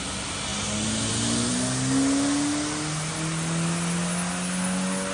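Turbocharged Toyota 2RZ 2.4 L four-cylinder in a 1988 Toyota pickup making a pull on a chassis dyno: engine pitch rises, drops as the automatic transmission upshifts about two seconds in, then climbs again more slowly, over a loud rush from the tyres and rollers. A sharp click near the end.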